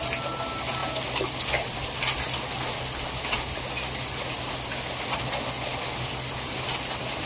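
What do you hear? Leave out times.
Heavy rain falling steadily, with water pouring off a roof edge and splashing onto a tarp-covered heap.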